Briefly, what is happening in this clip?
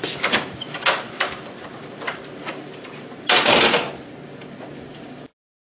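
A few sharp knocks.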